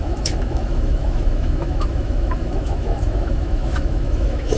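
Eating at the table: soft chewing and mouth sounds with a few light clicks of a spoon, over a steady low hum.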